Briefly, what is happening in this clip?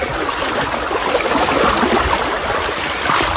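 Water rushing steadily through a breach in a beaver dam.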